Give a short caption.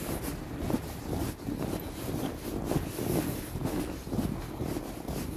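Footsteps crunching in deep snow, a steady run of soft scuffing steps from people and small dogs walking through it.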